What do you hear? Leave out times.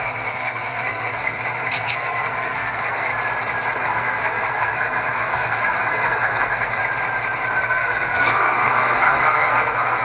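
Sound-system audio of an HO-scale EMD SW9 diesel switcher model idling, loud and steady.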